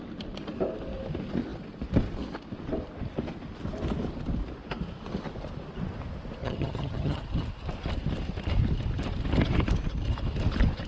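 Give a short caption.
Wind buffeting a chest-mounted camera's microphone while a bike is ridden fast over rough ground, with a steady run of rattles and knocks from the bike and its tyres.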